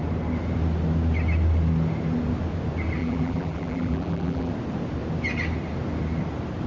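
Birds chirping in short, high calls, about five of them, the loudest about five and a half seconds in, over a steady background hiss. A low hum runs underneath and stops about two seconds in.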